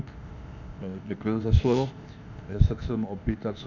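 Brief indistinct talking, not clear enough for the transcript, in short bursts over a steady low electrical hum.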